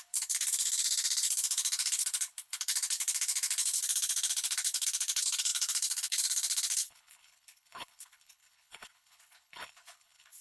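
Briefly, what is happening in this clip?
Woodworking noise while building pallet shelves: two long stretches of dense rasping noise, with scattered sharp knocks and clicks of wood and bar clamps between them.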